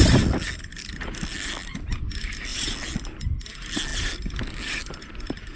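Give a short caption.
Fishing reel working during a fight with a hooked fish: a run of fast mechanical clicking and whirring from the reel's gears and drag ratchet as line is worked against a hard-pulling fish.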